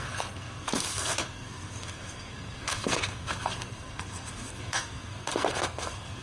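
Items being packed back into a cigar-style presentation box: a short paper rustle about a second in, then scattered light clicks and knocks as the envelope, the steelbook case and the box parts are handled and set in place.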